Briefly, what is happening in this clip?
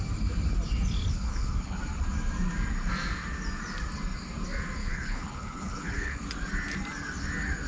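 Repeated short bird calls over a low steady background rumble.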